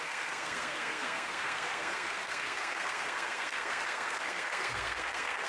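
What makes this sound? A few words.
applause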